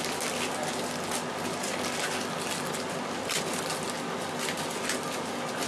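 Packaging being handled, rustling and crackling softly, with a sharper click about three and a half seconds in.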